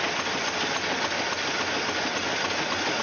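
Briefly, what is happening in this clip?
Steam engine running with a rapid, even beat.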